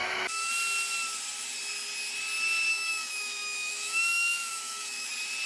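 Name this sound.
router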